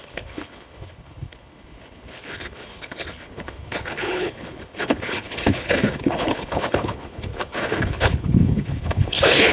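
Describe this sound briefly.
Footsteps crunching and scraping through fresh snow, uneven.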